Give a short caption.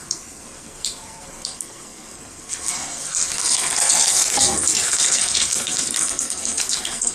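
Gram-flour-battered karpooravalli (Indian borage) leaves deep-frying in hot oil: a gentle sizzle with a few scattered pops.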